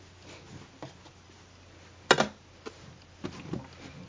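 Folded cotton t-shirts being handled and pressed into a row in a dresser drawer, with a sharp double knock a little over two seconds in and a few lighter knocks and taps toward the end.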